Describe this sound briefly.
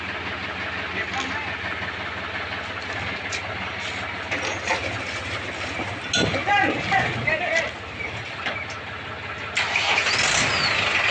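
Diesel tractor engines, a Mahindra 475 DI XP Plus and a John Deere 5045, running steadily up close.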